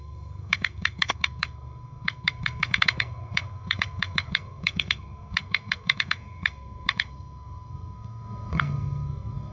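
Smartphone on-screen keyboard key-press clicks as a sentence is typed: a quick, uneven run of sharp taps that stops about seven seconds in, followed by one louder click near the end.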